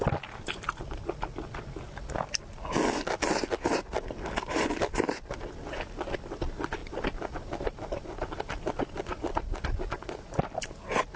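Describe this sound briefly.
Close-miked eating sounds: a person chewing and biting food.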